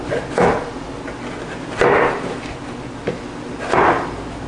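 Chef's knife chopping carrots on a cutting board: three sharp chops, a second and a half to two seconds apart, each knocking the blade onto the board, with a fainter tap between the last two.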